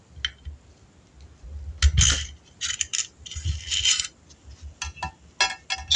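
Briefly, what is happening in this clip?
Intermittent metallic clicks, rattles and scrapes of a light-duty staple gun being loaded by hand: the pusher rod is taken out, a strip of staples goes into the magazine, and the rod is pushed back in and locked.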